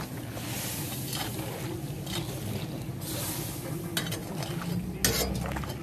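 A kazan of crayfish at the boil: steady bubbling and hissing of the water. A metal skimmer stirs the pot and knocks against it a few times, loudest a little after five seconds in.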